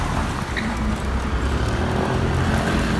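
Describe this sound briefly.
A car passing close by on the street.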